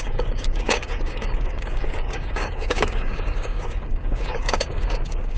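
Hard plastic tool carrying case being handled, unlatched and opened: a scatter of sharp plastic clicks and light rattles, spread out with gaps between them.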